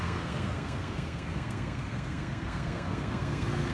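Steady road traffic noise, vehicle engines running close by, with a few faint light ticks.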